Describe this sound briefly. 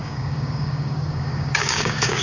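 A disc striking the chains of a disc golf basket.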